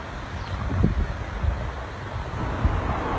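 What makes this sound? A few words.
wind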